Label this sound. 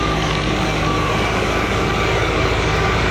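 wheel loader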